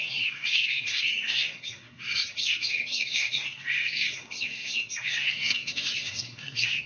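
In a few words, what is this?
bird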